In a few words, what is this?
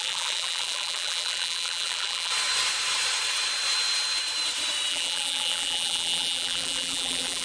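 angle grinder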